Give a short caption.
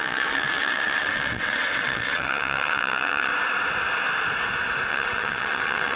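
Gauge 1 model Class 66 diesel locomotive's onboard sound system, playing a steady diesel engine running sound through a small loudspeaker.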